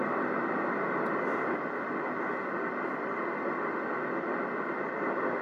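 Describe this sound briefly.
Steady hiss of static from a Yaesu FT-847 transceiver's speaker, receiver open on the SO-50 satellite FM downlink while the signal is weak.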